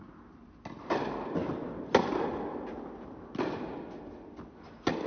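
Tennis ball being struck by rackets and bouncing on the court during a rally, a series of sharp pops about a second or so apart, each echoing in a large indoor tennis hall. The loudest hit comes about two seconds in.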